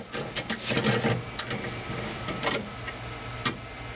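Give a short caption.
Irregular metallic clicks and light knocks of hand tools driving screws in.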